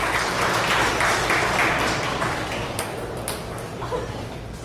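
Crowd clapping after a table tennis point, dying away after about two and a half seconds, followed by two sharp ticks of a celluloid table tennis ball bouncing.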